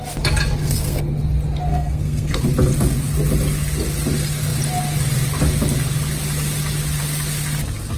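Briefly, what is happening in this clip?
Water running from a kitchen tap, in several stretches that change abruptly.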